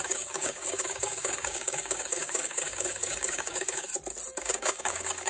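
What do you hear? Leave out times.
Wire balloon whisk beating egg yolks and granulated sugar in a stainless steel bowl.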